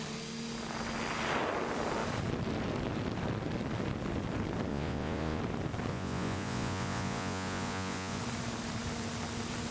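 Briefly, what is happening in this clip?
Hexacopter's six electric motors and propellers humming in flight.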